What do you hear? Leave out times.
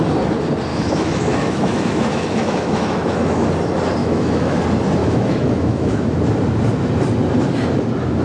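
Double-stack intermodal freight train of well cars rolling past close by: a steady rumble with the clatter and clicks of steel wheels on the rails.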